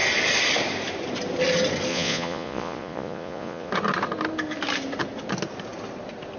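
Holy water sprinkled from an aspergillum in two short hissing splashes, then light metallic clinks and scrapes of the silver holy-water vessels being handled.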